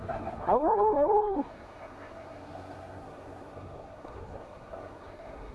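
A dog barking and yelping a few times in the first two seconds, the longest call the loudest. Under it and after it, the motorcycle's single-cylinder engine runs steadily at low speed.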